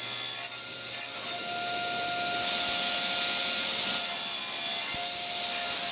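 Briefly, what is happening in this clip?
Table saw running with its blade cutting grooves in a wooden board pushed through on a sled.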